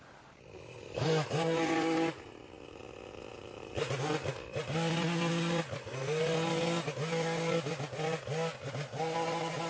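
Small gasoline engine of yard power equipment, revved hard briefly about a second in, dropping back, then running again from about three and a half seconds in with its speed rising and falling.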